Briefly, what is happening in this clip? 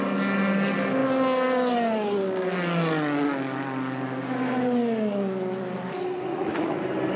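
Ford GT GTE race cars' twin-turbo 3.5-litre V6 engines running at high revs as the cars climb past one after another.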